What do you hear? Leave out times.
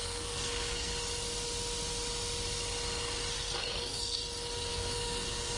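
Wood lathe running with a steady motor hum.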